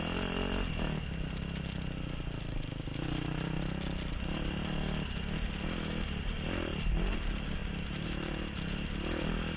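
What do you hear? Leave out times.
Dirt bike engine running under load, its pitch rising and falling as the throttle opens and closes, with a few sharp knocks from the bike over rough ground.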